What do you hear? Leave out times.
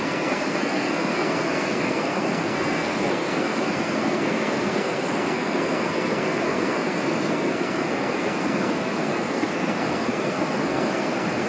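Yellow railway track-maintenance machines running along the line.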